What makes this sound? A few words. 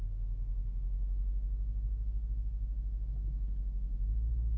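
car exhaust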